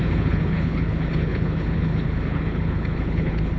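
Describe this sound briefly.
Strong blizzard wind blowing over the microphone, a steady rumbling rush with a low hum underneath.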